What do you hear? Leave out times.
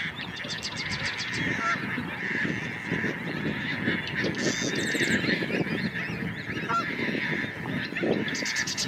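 Birds calling in the background: honking calls and several short buzzy rattles at intervals, over steady background noise.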